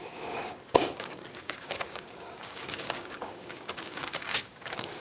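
Thin Bible pages being leafed through and rustled, with a sharp tap about a second in.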